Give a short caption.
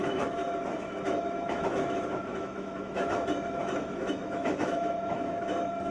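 Ohmi Railway 220 series electric train running under power: its nose-suspended traction motors whine, slowly rising in pitch.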